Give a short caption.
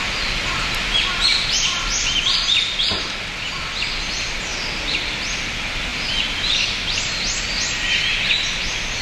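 Wild forest birds calling and singing.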